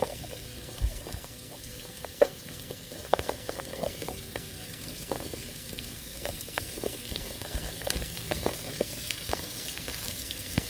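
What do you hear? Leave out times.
Pork cubes, onion and carrot sizzling in an enamel pot as a spatula stirs them, with a steady frying hiss.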